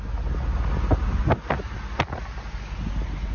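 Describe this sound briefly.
Wind buffeting the microphone with a steady low road and engine rumble from a moving car, recorded from inside the car.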